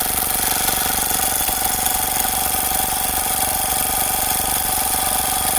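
Small brass M88 toy steam engine running steadily, its flywheel and linkage clicking in a fast, even rhythm.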